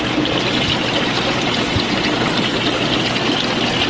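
Steady trickling and bubbling of water from aquarium filtration and aeration running in the store's tanks, with many fine bubble ticks.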